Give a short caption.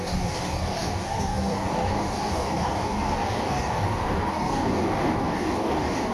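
Running noise heard inside a car of an Osaka Nagahori Tsurumi-ryokuchi Line linear-motor subway train between stations: a steady rumble and rush with wheel noise.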